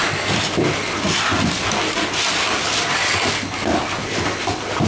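Border Collie puppy playing tug with a rope toy on a wooden floor: scrabbling paws and scuffling, with irregular knocks and thumps, the loudest about five seconds in.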